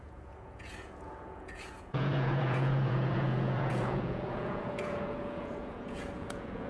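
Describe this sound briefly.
A metal spatula scraping and clicking against a cast iron wok as a tomato-and-chicken curry is stirred over a wood fire.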